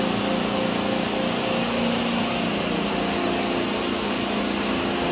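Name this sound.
machine hum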